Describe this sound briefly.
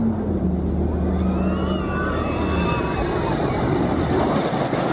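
Blue Streak's wooden roller coaster train running on its track: a loud, continuous rumble.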